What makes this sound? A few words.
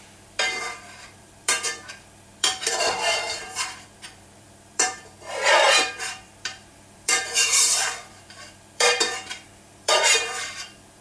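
frying pan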